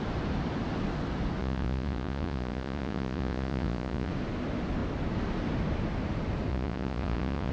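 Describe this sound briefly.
Steady rush of sea surf mixed with wind buffeting the microphone.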